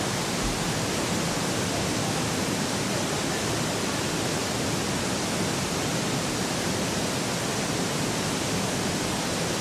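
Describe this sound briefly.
Waterfall rushing: a steady, even hiss with no breaks.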